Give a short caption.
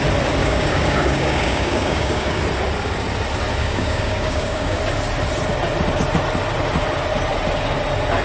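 Scania R tractor unit's diesel engine idling steadily.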